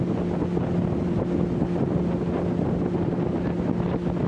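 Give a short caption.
Motorboat engine running at a steady drone while under way, with wind noise on the microphone.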